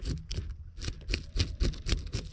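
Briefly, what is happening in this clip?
A spoon scraping the scales off a black sea bass, the scales coming away easily.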